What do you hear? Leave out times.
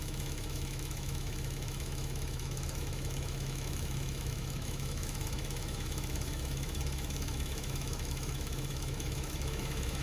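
Diesel engine of a KMB Alexander Dennis Enviro500 double-decker bus, heard from inside the passenger cabin.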